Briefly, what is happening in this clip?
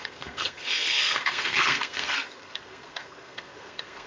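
A clock ticking steadily, with bursts of scratchy scraping and rubbing from a craft knife and steel ruler working a foam plate.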